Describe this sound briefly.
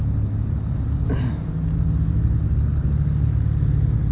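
Steady low rumble of race-car engines in the distance, their engine notes shifting up and down. A few light clicks and knocks of fishing tackle being handled on the kayak.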